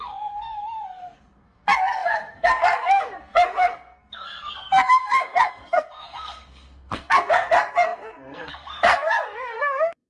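Siberian husky howling and yowling in several bouts of wavering, rising-and-falling calls.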